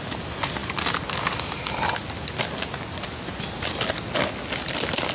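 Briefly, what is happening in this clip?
A steady, high-pitched insect drone.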